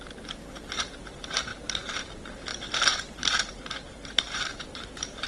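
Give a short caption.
Plastic Gear Cube puzzle, a replica of Meffert's Gear Cube, being turned quickly by hand during a solve. The interlocking gears give rapid clicking and rattling in irregular bursts.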